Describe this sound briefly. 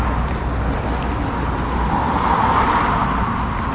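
Road traffic going by steadily.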